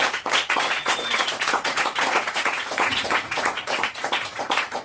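Audience clapping and cheering after a spoken-word performance, with one high whistle from the crowd about a second in.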